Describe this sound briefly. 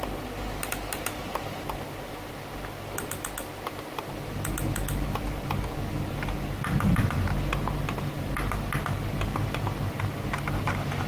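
Computer mouse buttons pressed in turn on a Logitech M220 Silent and an ordinary Bluetooth mouse.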